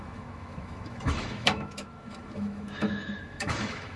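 Sharp metal knocks and clinks of a steel C-clamp and socket being unscrewed and pulled off a trailer leaf spring eye, with a few separate knocks and some brief ringing.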